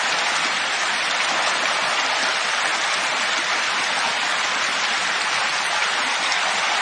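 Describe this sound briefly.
Steady rainfall: an even hiss of rain with a few louder single drops ticking here and there.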